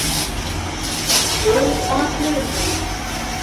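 Steady low rumble inside a lift car, with a faint voice about halfway through.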